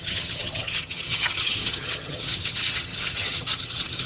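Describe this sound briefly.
Plastic toy packaging crinkling and rustling as a small wrapped package is opened by hand, with bits of tearing.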